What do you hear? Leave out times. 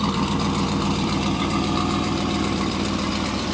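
A 1959 Chevrolet Impala's 348 big-block V8 with Tri-Power carburetion running.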